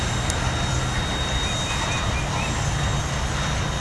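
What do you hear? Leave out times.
Steady low rumble of a diesel freight train as its last car goes by and the train moves off.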